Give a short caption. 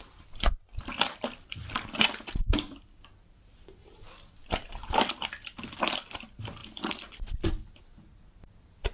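Hands squishing and stretching a large sheet of white slime: irregular wet squelching and crackling, with a few deeper pops as air trapped under the slime is pressed out.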